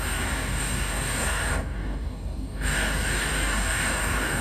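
A person blowing on a hot piece of chicken held in chopsticks to cool it before eating: two long breathy blows, the first stopping just under two seconds in, the second starting about a second later.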